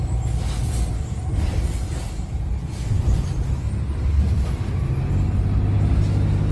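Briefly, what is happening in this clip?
Cabin sound of a 2016 New Flyer XDE60 articulated diesel-electric hybrid bus with BAE hybrid drive under way.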